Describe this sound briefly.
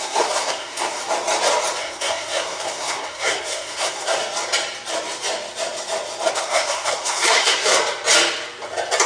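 A scraper scraping packed grass clippings off the underside of a Snapper walk-behind lawn mower deck, in uneven strokes with a few louder ones.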